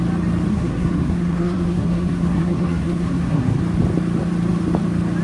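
Outboard motor of a coaching launch running steadily at low speed alongside a rowing shell, an even low hum that holds one pitch throughout.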